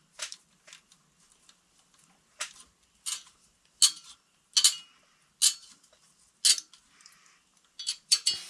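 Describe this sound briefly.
Irregular sharp clicks and scrapes of stiff 12-gauge wires being bent and twisted together with plastic twist-on wire connectors in a metal ceiling junction box.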